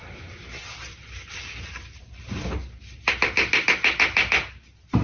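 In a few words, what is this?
mold tapping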